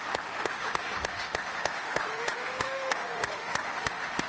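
An audience applauding, with one nearby pair of hands clapping steadily at about three claps a second over the crowd.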